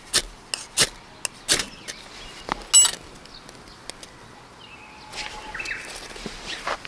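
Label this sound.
ferro rod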